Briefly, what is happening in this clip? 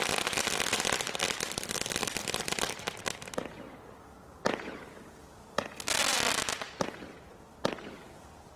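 Consumer fireworks.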